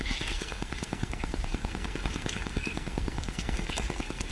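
Small waves lapping and gurgling against the side of a stand-up paddleboard, a quick uneven patter of water close to the microphone.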